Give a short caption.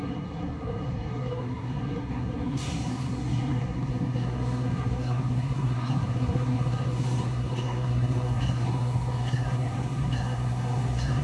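An EMD F40PH diesel locomotive runs with a steady heavy drone as it approaches with its passenger train.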